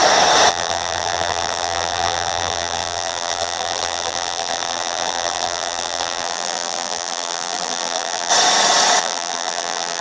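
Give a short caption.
Pressure washer spraying a jet of water against a foam-covered pickup truck, a steady loud hiss.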